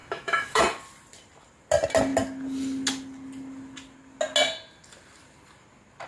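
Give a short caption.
A spoon scraping and knocking against a large stainless steel mixing bowl, giving many short clinks and scrapes with a few louder knocks, as the last of the bibimbap is gathered up.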